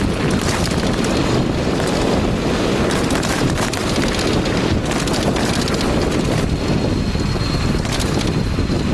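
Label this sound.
electric bike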